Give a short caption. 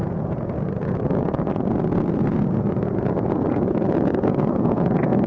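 Space Shuttle Atlantis climbing on its two solid rocket boosters and three main engines: a steady, crackling roar of rocket exhaust that grows a little louder as the main engines throttle back up.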